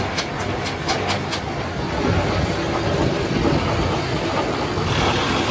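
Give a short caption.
Gear hobbing machine cutting teeth into a stack of steel motorcycle sprocket blanks, running steadily.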